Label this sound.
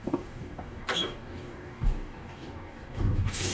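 water tap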